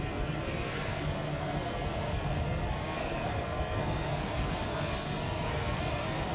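Airbus A321-231's IAE V2500 turbofan engines running at taxi power, a steady jet rumble with a faint steady whine above it.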